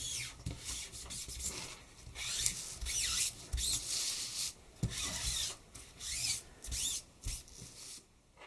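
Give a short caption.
Stiff card and plastic sheeting rubbing and rustling in irregular bursts as hands press and handle a freshly pulled oil-paint monoprint.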